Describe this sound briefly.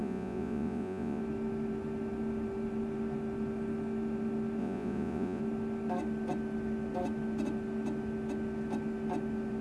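Steady electrical hum from a running Macintosh SE/30 compact Mac.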